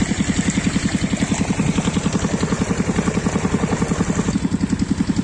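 8 hp single-cylinder diesel engine pumpset running steadily, its exhaust beating in a rapid, even chug of about a dozen beats a second, with the pumped water gushing from the delivery pipe.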